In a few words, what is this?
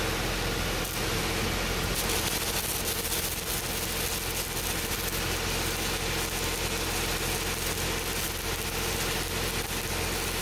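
arc welding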